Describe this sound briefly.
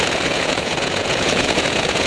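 Wind rushing and crackling over a motorcycle-mounted camera's microphone, with a BMW R1200GS's flat-twin boxer engine running faintly underneath while riding.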